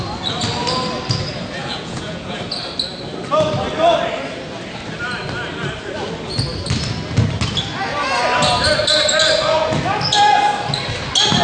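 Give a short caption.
Basketball being dribbled on a hardwood gym floor, with spectators' chatter around it in a large, echoing gymnasium.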